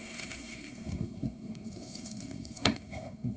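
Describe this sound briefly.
A heated knife blade cutting through a wax pillar candle.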